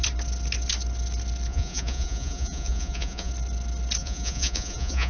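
A wax crayon scratching on paper in a handful of short strokes, a few in the first second and a few more near the end, over a steady low hum.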